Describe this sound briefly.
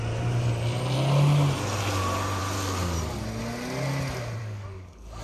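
Skoda Fabia's engine revving again and again, rising and falling, as its front wheel spins in deep mud with the car stuck. The sound cuts off abruptly a few times.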